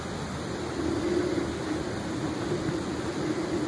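Steady rushing background noise with a low hum, like a running appliance or ventilation; no distinct knocks, scratches or voices stand out.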